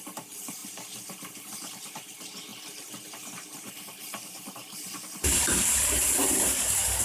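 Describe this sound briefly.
Pork and vegetables sizzling in a frying pan while a wooden spatula stirs them, with scrapes and knocks of the spatula on the pan.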